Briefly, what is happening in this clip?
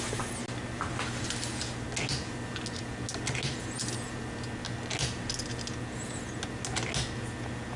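Brass revolver cartridges dropped one at a time into the chambers of a Smith & Wesson Model 686 cylinder, each seating on its rim against the cylinder face.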